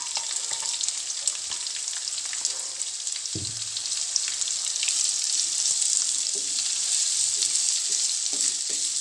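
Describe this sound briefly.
Sliced onions sizzling steadily in hot oil in a karahi as they begin to fry. A wooden spatula stirring them scrapes and knocks against the pan now and then.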